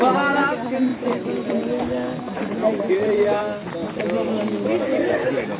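A group of young people chattering as they walk, several voices talking over one another indistinctly.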